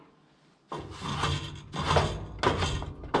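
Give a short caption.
Repeated hand brushing and scraping strokes on a band sawmill's frame and blade housing, clearing off snow, sawdust and ice.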